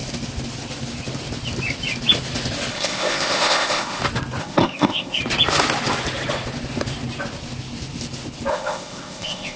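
Walk-behind broadcast spreader pushed across a lawn, its spinning impeller flinging granular fertilizer with a soft rattling rush. It gets louder as it passes close by and then fades, with one sharp click about halfway through.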